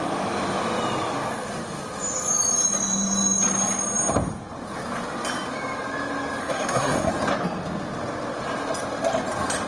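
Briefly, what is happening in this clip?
2011 Peterbilt 320 side-loading garbage truck with a Wayne Curbtender body, its diesel engine revving and dropping as it pulls from cart to cart. Air brakes hiss and the brakes squeal at each stop, with sharp knocks in between, in two similar rounds.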